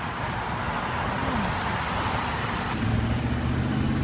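Steady background noise of vehicles on nearby roads, with a low hum that grows a little louder about three seconds in.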